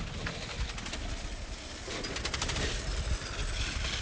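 Minibike engine running hard as the bike heads for the jump, with a burst of rapid popping a little past halfway.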